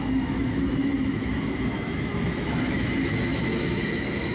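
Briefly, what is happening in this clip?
Electric SBB trains in an underground station: a double-deck train runs along the platform with squealing wheels and whining drive tones.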